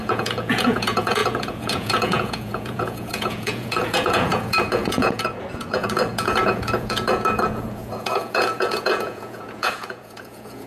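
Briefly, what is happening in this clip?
Spatula stirring and scraping flour and butter against a stainless steel pot while cooking a white roux.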